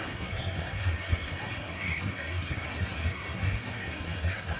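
Freight train cars (tank cars and boxcars) rolling past: a steady rumble and clatter of wheels on rail.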